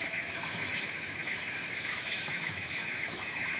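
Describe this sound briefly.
Steady outdoor ambience: trickling water under a constant high-pitched insect drone.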